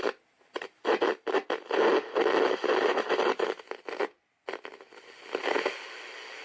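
Sound from a 1984 Sanyo clock radio's speaker crackling and cutting in and out in uneven bursts as its volume slider is moved, dropping out completely for a moment about two-thirds in. It is the sign of a dirty volume control, which the owner says needs cleaning.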